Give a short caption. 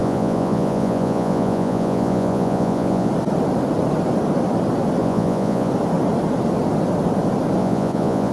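Steady, even rushing noise with no tones or rhythm, its weight in the low-middle range under a fainter hiss. It is the 'space sound' played for Pluto's moon Charon: a sonification, not a sound carried through space.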